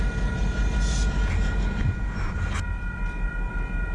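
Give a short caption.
Railway crossing signal bell ringing steadily while a CN diesel freight train rumbles at the crossing.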